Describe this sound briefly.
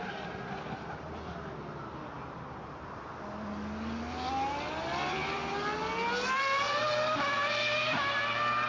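Ferrari Formula One car's V10 engine at high revs, its high-pitched note climbing, falling away and climbing again as the car accelerates and slows around the circuit.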